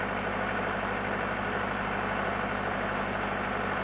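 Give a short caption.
Tractor engine running steadily at raised revs to supply pressure to a hydraulic post driver.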